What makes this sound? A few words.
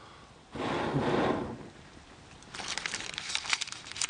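foil wrapper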